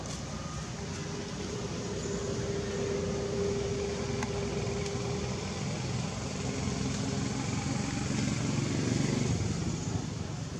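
A motor engine running steadily with a low hum, its pitch shifting partway through and growing louder near the end.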